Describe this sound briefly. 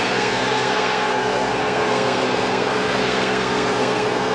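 Deutz-Fahr PowerLiner Climber combine harvester running steadily while harvesting, a constant drone of engine and threshing machinery with several held tones.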